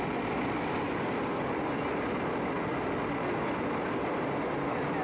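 Steady, loud in-flight cabin noise of an Airbus A320: its IAE V2500 turbofan engine and the airflow over the fuselage, heard from a window seat.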